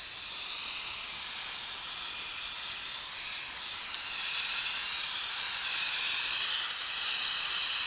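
Aerosol can of Motul C1 chain cleaner spraying continuously onto a motorcycle drive chain: a steady hiss that grows a little louder about four and a half seconds in.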